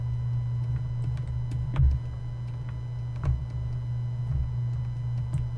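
A few faint, scattered ticks and taps of a stylus on a drawing tablet, the loudest about two seconds in, over a low steady hum.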